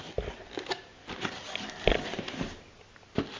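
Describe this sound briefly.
Cardboard box and a plastic-bagged instruction manual being handled: irregular rustling and crinkling with scattered soft knocks.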